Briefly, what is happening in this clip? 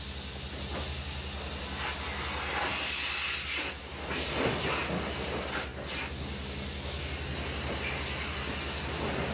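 Industrial vacuum hose sucking up spent sandblasting grit: a steady rushing hiss over a low machine hum that surges and dips as the nozzle is worked across the floor.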